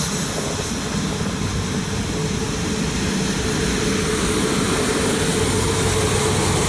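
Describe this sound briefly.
Airliner jet engines on the ground.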